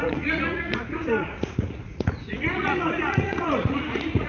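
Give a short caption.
Indistinct voices of several people talking throughout, with occasional sharp thumps of a football being kicked on the pitch.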